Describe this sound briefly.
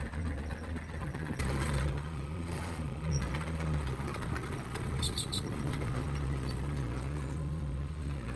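Mini crawler bulldozer's engine running steadily while it pushes dirt, with scattered metallic clinks and squeaks from its steel tracks and blade.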